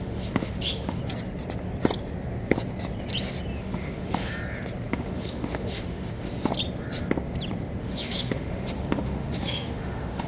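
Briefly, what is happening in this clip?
A tennis ball being hit with a racket against a practice hitting wall.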